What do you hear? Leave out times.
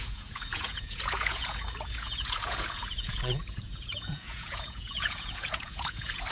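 Water splashing and sloshing in several uneven surges.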